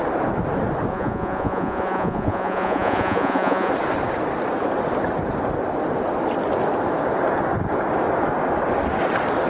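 Sea surf breaking and washing around rocks close to the microphone, a steady rushing with no pause, with wind buffeting the microphone.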